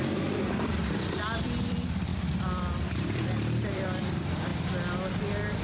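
Speech in short phrases over a steady low rumble.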